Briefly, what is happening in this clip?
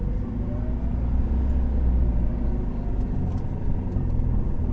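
Bus running, heard from inside the cabin.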